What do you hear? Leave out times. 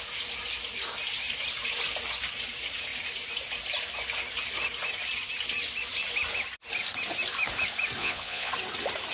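Countryside ambience.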